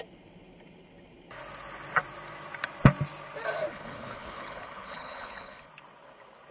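Muffled underwater noise: a hiss with a handful of sharp knocks, the loudest about three seconds in, and a brief wavering muffled sound just after. The hiss drops away about five and a half seconds in.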